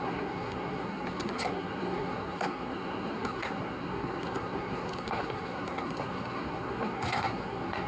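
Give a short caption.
Light, irregular clicks and taps of small plastic and metal parts as hands pry the antennas and their springs off an opened Mac Mini's internal frame, about ten in all, over a faint steady hum.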